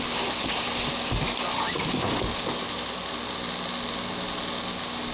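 A few scattered knocks and rustles of a person moving about and settling back onto a couch in the first half, then only a steady background hum.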